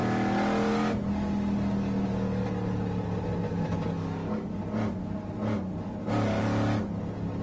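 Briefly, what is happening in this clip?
Cammed Chevrolet Silverado single cab's LS V8, with tube headers and a near straight-pipe exhaust, heard from inside the cab while driving.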